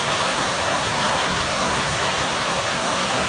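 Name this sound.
stream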